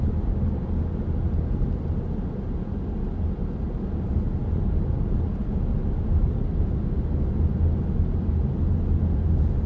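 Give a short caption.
Steady low rumble of a car's engine and tyres on the road, heard from inside the cabin while driving slowly.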